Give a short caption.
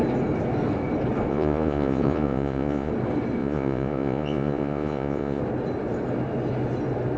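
LNER A4 Pacific steam locomotive 60009 Union of South Africa running along the line, heard close up from its side: a steady, dense running noise of wheels and motion.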